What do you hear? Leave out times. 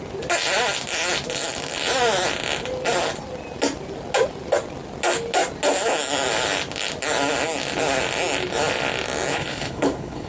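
Wet kissing smacks between a woman's lips and an African grey parrot's beak.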